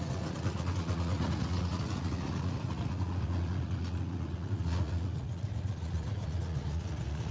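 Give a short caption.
Several dirt-track modified race cars running on a dirt oval: loud, steady engine noise from the pack.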